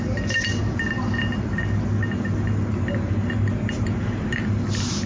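Ice cubes clinking against the inside of a whiskey glass as it is swirled, the first couple of clinks ringing briefly with a glassy tone, then lighter tinkles. Near the end the glass is set down on a stone countertop with a light knock.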